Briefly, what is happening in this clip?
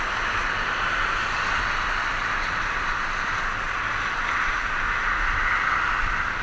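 Wind and rolling noise picked up by a helmet-mounted camera while cycling.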